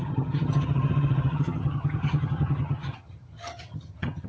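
A motorcycle engine running with a fast, even putter that cuts off abruptly about two and a half seconds in, followed by a few faint clicks.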